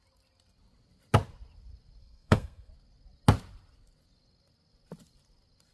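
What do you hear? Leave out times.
Machete chopping into the base of a small tree trunk.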